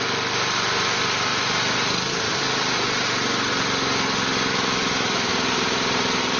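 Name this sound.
lawn mower engine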